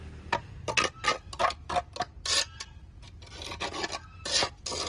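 Small metal trowel scraping and smoothing wet cement mortar in a pot mould. It makes a quick run of short strokes, then a few more ending in one longer scrape near the end.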